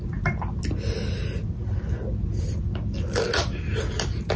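Close-miked eating sounds: wet mouth clicks and smacks while chewing, with the loudest smack about three seconds in as a handful of food goes into the mouth by hand, over a low steady hum.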